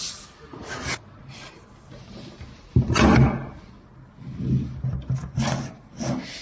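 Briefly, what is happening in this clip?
Irregular rubbing and knocking from a media roll's spindle assembly being handled: a metal shaft collar slid onto the spindle and the roll's plastic end cap seated against its metal bracket.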